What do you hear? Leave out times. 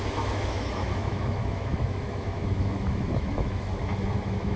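Diesel engines of demolition excavators running steadily.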